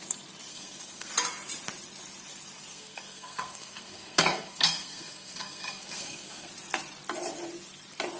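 Spatula stirring fried okra into a simmering masala gravy in a frying pan, over a steady low sizzle. A few sharp scrapes and taps of the spatula against the pan, the loudest about four seconds in.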